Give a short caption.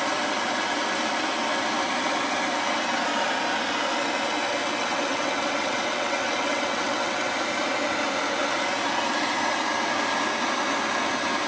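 Handheld QuickFire blow torch hissing steadily as its flame is held on a 3D printer hot end caked in hardened PLA, melting the plastic off.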